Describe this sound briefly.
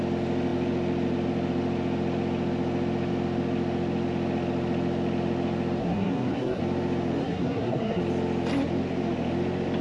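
John Deere 17G mini excavator's diesel engine running steadily while it works, its note wavering slightly.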